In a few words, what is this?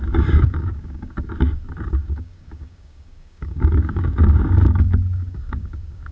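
water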